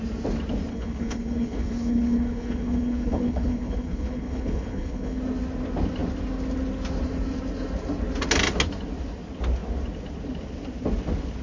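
Small electric train of the Choshi Electric Railway running along the track: a steady low rumble with a held motor hum, occasional light clicks, and a brief hiss about eight and a half seconds in.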